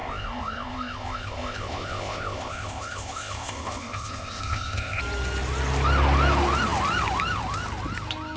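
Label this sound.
police siren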